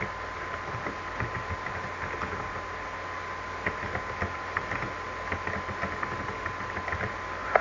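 Computer keyboard being typed on: light, irregular key clicks over a steady hiss and a faint steady high tone.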